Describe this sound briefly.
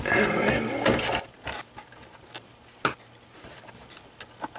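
Scattered light clicks, taps and knocks of parts being handled and seated inside a Sun Ultra 5's metal computer case as a mainboard, its cables and the CPU module are fitted.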